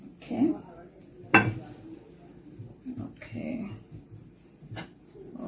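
Kitchen knife slicing through soft ground chicken and knocking sharply on a wooden cutting board, once loudly just under one and a half seconds in and again more lightly near the end, with a few brief soft voice sounds in between.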